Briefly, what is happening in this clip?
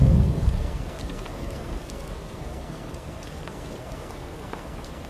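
Steady rain falling, with low rumbles of thunder.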